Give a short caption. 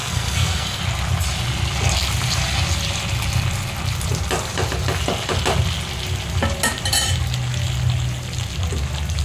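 Thin rice-flour batter sizzling in a hot frying pan as it is spread around with the back of a bowl, with scattered light scrapes and clicks.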